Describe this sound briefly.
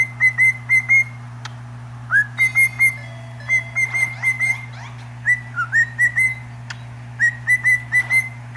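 Cockatiel whistling.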